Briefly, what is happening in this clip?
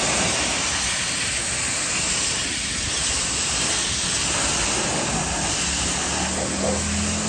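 Pressure washer jet spraying a truck's metal running board.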